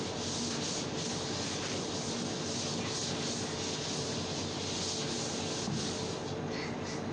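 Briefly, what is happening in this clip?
Chalkboard eraser wiping chalk off a blackboard in repeated rubbing strokes. There is a single short knock shortly before the wiping stops.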